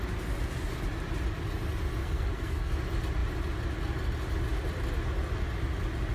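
Steady low rumble and hiss of indoor background noise, with no distinct event standing out.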